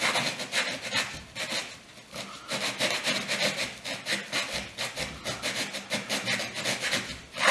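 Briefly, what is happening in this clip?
A hand tool being worked quickly back and forth on the composite wing skin, a rasping, scraping sound of filing or sanding the edges of the cut-out opening in the wing tip.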